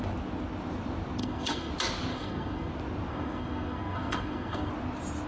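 A light aircraft's four-cylinder engine being pulled through by hand at the propeller, with two sharp clicks close together about one and a half seconds in and a fainter click a little past four seconds, over a steady low hum.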